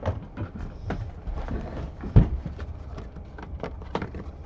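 Cardboard 1991 Fleer baseball card box of wax packs being handled and set down on the table: a run of light taps and knocks, the loudest about halfway through, as the lid flap is worked open.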